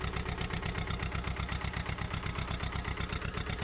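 Eicher 312 Super DI tractor's diesel engine running steadily at a set throttle, with a rapid, even beat. It is under load, driving a water pump off its PTO.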